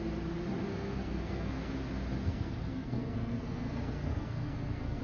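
A RIB boat's engine running steadily, a continuous low rumble with a few faint steady tones over it.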